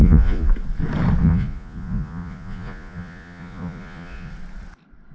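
Several sharp knocks, then a scraping rustle and lighter clicks of gear being handled in a kayak. The sound cuts out abruptly about five seconds in.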